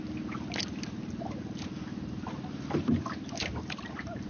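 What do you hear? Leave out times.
Steady wash of sea water and wind around a small outrigger boat drifting at sea, with half a dozen short sharp knocks and clicks scattered through it.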